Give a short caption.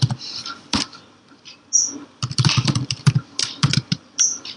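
Computer keyboard typing, fast keystrokes in bursts separated by short pauses.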